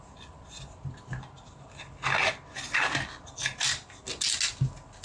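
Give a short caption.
3D-printed plastic screw-tray sections clicking and knocking against each other as they are lifted apart and snapped back together on their magnets, with loose screws and nuts rattling inside.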